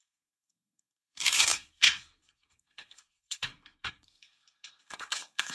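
Tarot cards being shuffled and handled on a table. After a short silence come two brushing swishes, then a run of sharp card snaps and taps that come quicker near the end.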